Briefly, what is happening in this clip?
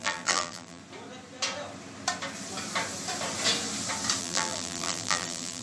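Food sizzling in a pan over a gas burner, with many quick clinks and scrapes of metal utensils against the pan as the cook stirs and tosses.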